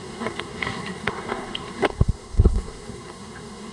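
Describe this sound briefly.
Dishes and cutlery clicking and knocking on a table while food is served.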